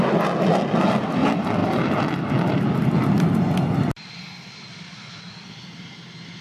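Loud, crackling roar of F-16 Fighting Falcon jets flying in formation overhead. It cuts off abruptly about four seconds in, giving way to a much quieter, steady rumble of F-16 jet engines on a distant runway.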